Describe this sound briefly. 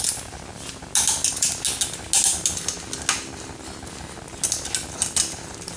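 Metal tools clinking and clicking against the main bearing cap bolts and block of a Ford 351 Windsor V8, as a socket and long torque wrench are handled.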